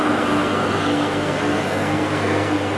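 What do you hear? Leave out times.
Steady room noise of a lecture hall: an even hum and hiss with a low droning tone underneath, no speech.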